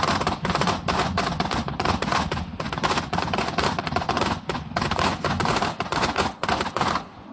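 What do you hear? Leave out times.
Fireworks display: a rapid, continuous string of bangs and crackles from bursting shells.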